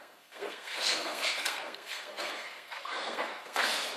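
Footwork scuffing on a boxing ring's canvas and padded boxing-glove hits from two children sparring: a run of short thuds and scuffs, the sharpest near the end.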